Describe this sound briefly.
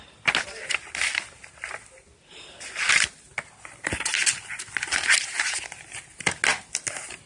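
A glossy paper insert rustling and crinkling as it is unfolded, folded up and pushed into a plastic DVD case, in irregular bursts.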